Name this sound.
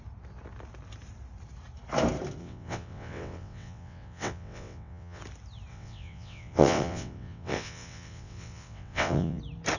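impacts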